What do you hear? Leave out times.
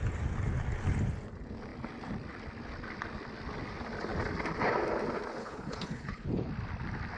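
Electric mountain bike ridden over dirt and gravel, heard through wind rumbling on the action camera's microphone. There is tyre noise and many small clicks and rattles from the bike over bumps, and the level rises and falls as the riding varies.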